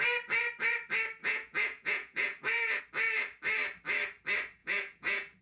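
Mallard hen duck call made of polycarbonate (the Flash) blown in a long, even run of quacks, about three a second. The notes stop shortly before the end.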